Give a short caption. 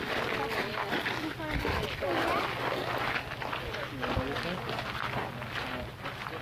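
Indistinct voices of people talking, with footsteps on a path.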